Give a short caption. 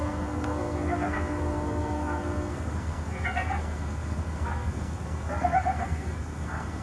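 A group of coyotes contact calling.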